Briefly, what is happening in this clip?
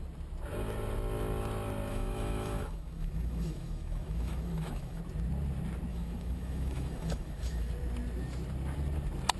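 Jeep engine running under load as it drives off-road over rocky gravel, with a low steady rumble.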